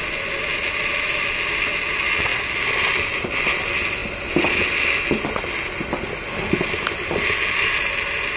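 Steady recording hiss, with a handful of faint short knocks in the middle, as of the camera being handled.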